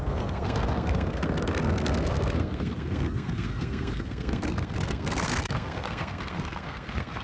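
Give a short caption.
Wind rushing over the microphone with road and traffic noise at freeway speed, filmed from a moving vehicle.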